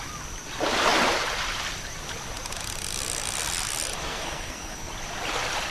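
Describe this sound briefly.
Lake water lapping and sloshing around wading legs, with wind rumbling on the microphone.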